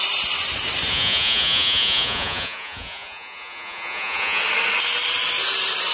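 Power-tool cutter with a Marbonite zero-chipping blade cutting a straight groove into a granite stair tread, run along a clamped guide. It grinds loudly, eases off about two and a half seconds in as the motor whine sinks, then bites into the stone again a second and a half later.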